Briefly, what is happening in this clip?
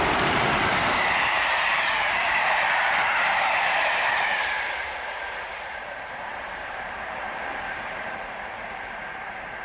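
British Rail Class 90 electric locomotive 90001 and its coaches passing at speed.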